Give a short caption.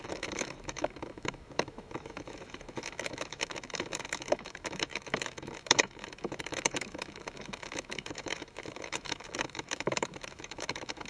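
Raindrops ticking and pattering on the camera housing of a rising high-altitude balloon payload, with wind noise.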